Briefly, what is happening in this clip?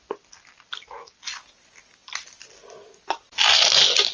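Close-miked crunching and chewing of a batter-fried jumbo shrimp.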